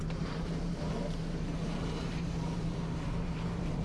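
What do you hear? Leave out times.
A motor running steadily, giving a constant low hum over a rumble, with a couple of faint clicks.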